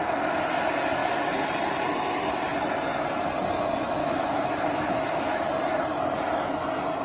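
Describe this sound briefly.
Handheld kitchen blowtorch burning with a steady, unbroken rushing hiss as its flame browns icing sugar sprinkled on a marzipan-topped cake.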